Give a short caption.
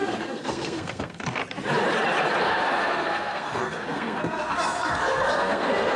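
Paper gift bag rustling as something is pulled out of it.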